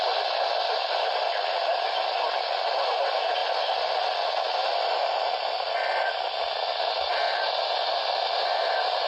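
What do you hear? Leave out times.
Steady hiss of static from a handheld First Alert radio's speaker, with no clear signal coming through.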